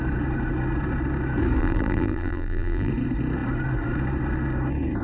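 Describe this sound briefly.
Quad ATV engine running at a steady speed while riding along a dirt trail.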